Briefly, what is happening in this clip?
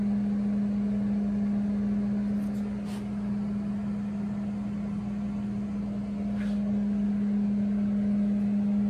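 Shop heater running with a loud, steady hum.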